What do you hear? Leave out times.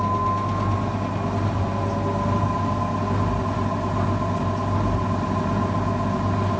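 Zanussi integrated washing machine in its intermediate spin at about 800 rpm, the drum turning at speed with a steady motor whine and hum.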